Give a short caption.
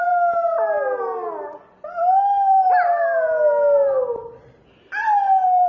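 Corgi puppy howling: a run of long, drawn-out howls, each sliding down in pitch, with short breaks between them.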